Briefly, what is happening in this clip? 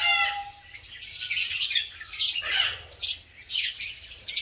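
A flock of masked lovebirds (wild-type green) chattering, with many shrill, high chirps and squeaky calls in overlapping bursts.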